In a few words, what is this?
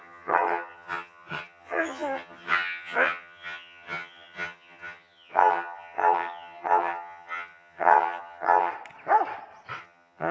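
dog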